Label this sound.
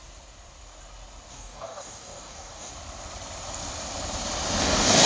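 passenger train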